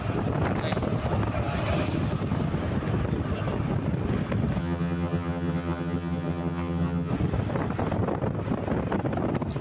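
Steady, loud rush of wind and tyre noise from a car travelling along a motorway, with a brief brighter hiss about two seconds in.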